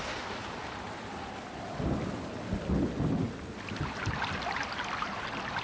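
Thunderstorm: a sharp crack of thunder at the start, deep rolls of thunder about two to three and a half seconds in, and steady heavy rain throughout.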